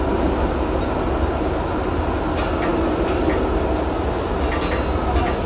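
Interurban tram running along street track, heard from the driver's cab: a steady rumble with a low hum, and a few sharp clicks in the second half.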